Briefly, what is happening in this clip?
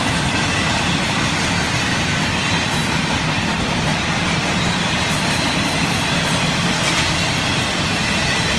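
CSX double-stack container train rolling past: a steady rumble of steel wheels on rail.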